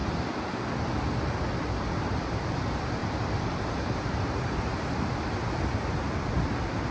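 Steady rush of water pouring from the open crest gates of Maruyama Dam's concrete gravity spillway during a flood release, together with the river running below.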